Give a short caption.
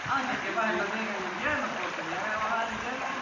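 Low, indistinct talk from several people over the steady rush of flowing river water.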